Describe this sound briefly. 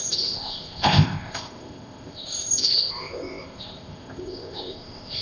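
Small birds chirping.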